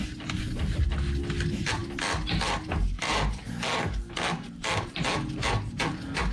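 Adjustment knob of a Pelican (Dosatron) chemical feed injector being worked onto the pump body by hand, plastic rubbing on plastic. From about two seconds in it makes a run of short scratchy strokes, about two a second.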